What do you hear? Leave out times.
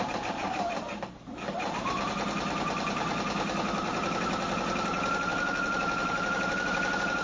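Electric sewing machine stitching under foot-pedal control.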